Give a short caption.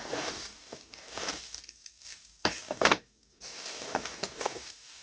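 Clear plastic wrapping crinkling and rustling as parts are lifted out of a cardboard box and unwrapped. It comes in irregular bursts with short pauses and some sharper crackles.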